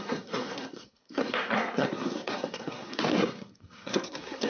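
Plastic packaging crinkling and rustling as it is handled, with irregular clicks and crackles and a short pause a little after a second in.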